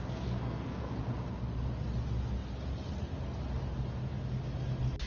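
Heavy military vehicle engines rumbling steadily as vehicles drive along a street. Shortly before the end the sound cuts to a different recording with a steadier low hum and hiss.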